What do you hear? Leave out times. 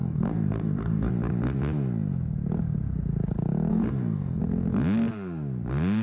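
2018 Kawasaki KX250F's single-cylinder four-stroke engine through a full Yoshimura exhaust, idling steadily.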